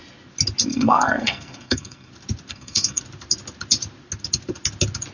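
Typing on a computer keyboard: faint, irregular key clicks as a short line of text is entered.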